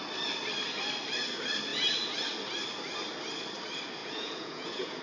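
A run of short, high-pitched chirping animal calls, many in quick succession for about three seconds and then thinning out, over a steady outdoor hiss.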